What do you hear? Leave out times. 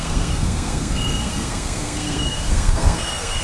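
A crashed mini quadcopter's lost-model alarm beeping from where it is stuck in a tree.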